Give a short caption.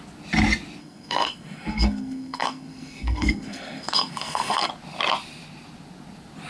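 Clicks, taps and light knocks of a clear plastic storage container being handled as slices of smoked luncheon meat are packed into it.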